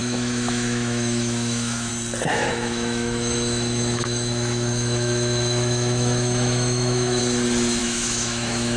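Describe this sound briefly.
Motor and propeller of a radio-controlled model biplane flying overhead: a steady buzzing drone with a faint high whine, swelling and easing a little and wavering slightly in pitch.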